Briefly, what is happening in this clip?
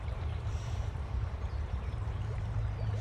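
Steady rushing ambient noise with a strong low rumble, and faint short high chirps now and then.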